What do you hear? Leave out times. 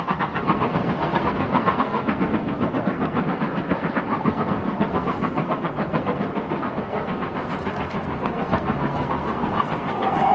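Two GWR 0-6-0 pannier tank steam locomotives working a train, their exhaust beats coming in a quick, even rhythm as they pull away.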